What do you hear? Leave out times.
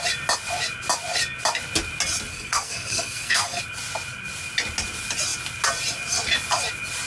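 Metal ladle clanking and scraping against a wok as green beans and egg are stir-fried over high heat, with sizzling throughout.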